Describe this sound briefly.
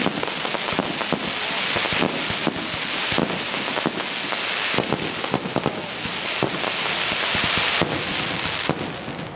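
Fireworks display: aerial shells bursting in a steady stream of sharp bangs over a continuous crackling hiss.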